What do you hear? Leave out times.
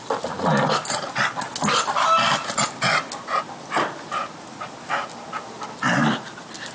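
A dog making short, irregular play noises as it noses and paws at a cat lying on its back.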